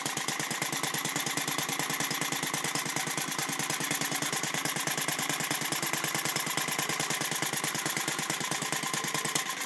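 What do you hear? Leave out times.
Home-machined single-cylinder vertical internal-combustion model engine (Brian Rupnow design) running steadily at about 1100 RPM, its rapid firing strokes even.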